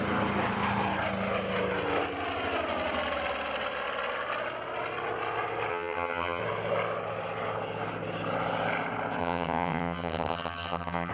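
Douglas A-1E Skyraider's Wright R-3350 radial engine and propeller running at power during a flyby pass, a steady heavy drone with a sweeping, phasing whoosh as the aircraft goes by.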